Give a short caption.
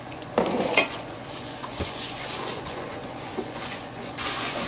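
Cardboard carton and polystyrene foam packing being handled: a series of short scrapes and rustles.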